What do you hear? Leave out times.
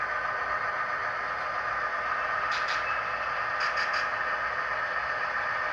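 Model railroad freight train running past.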